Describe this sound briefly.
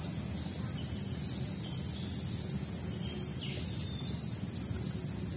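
Insects calling in one steady, high-pitched chorus over a low background hiss, with a few faint knocks.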